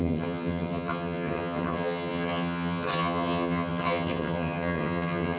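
Stunt scooter wheels rolling over a concrete driveway, with several sharp clacks of the scooter, the loudest about two and a half seconds in. A low steady hum joins about halfway through.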